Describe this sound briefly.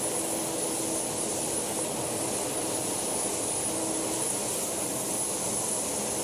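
JetCat PHT2 model turboshaft turbine running steadily in a scale Alouette II RC helicopter: a continuous rushing noise with a thin, very high whine that wavers slightly.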